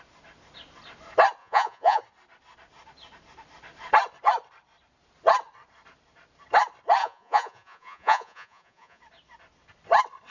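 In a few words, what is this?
dog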